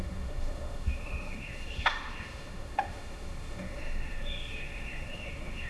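Wild turkeys calling close by: a sharp note about two seconds in, then a run of stepped, falling calls from about three and a half to five and a half seconds in, over a low rumble.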